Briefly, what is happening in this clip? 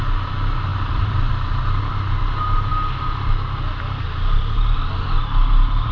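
A road vehicle driving steadily: a continuous low rumble of engine and road noise with a steady hum above it.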